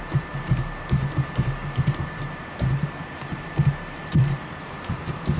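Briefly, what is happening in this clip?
Typing on a keyboard: quick, irregular keystroke clicks as a username is entered.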